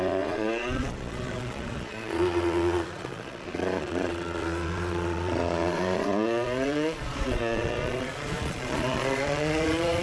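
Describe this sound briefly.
Moped engine revving up in rising sweeps and dropping back several times as the bike accelerates and eases off, over steady road and wind noise.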